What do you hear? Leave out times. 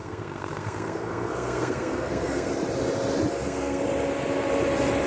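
1948 Ford 8N tractor's four-cylinder engine running as the tractor drives toward the microphone, growing steadily louder.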